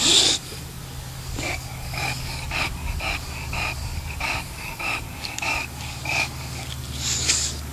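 English bulldog panting with open mouth: quick, rhythmic breaths about two a second, with a louder, noisy breath about half a second in and another near the end.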